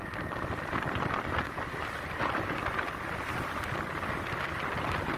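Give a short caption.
Wind buffeting the microphone on a moving TVS Raider 125 motorcycle, its single-cylinder engine running underneath. The rushing noise stays loud and steady throughout.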